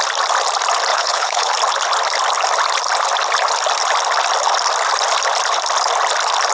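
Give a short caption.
Water from a Sunnydaze Classic Tulip three-tiered outdoor fountain, spilling over the edges of its tiers and splashing into the basins below. The trickling and splashing is steady and unchanging.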